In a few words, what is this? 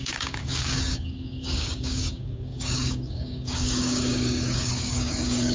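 spray can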